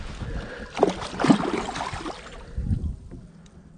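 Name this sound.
fish splashing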